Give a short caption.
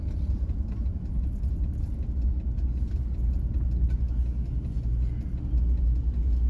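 Passenger bus heard from inside the cabin.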